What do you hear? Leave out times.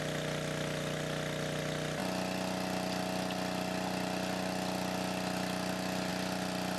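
Small engine-driven water pump running steadily, with the rush of water from its outlet jet.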